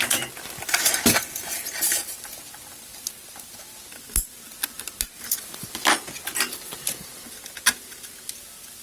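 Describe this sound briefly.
Small tools and parts handled on a workbench while ribbon-cable wires are soldered to a connector: scattered clicks, taps and light rattles.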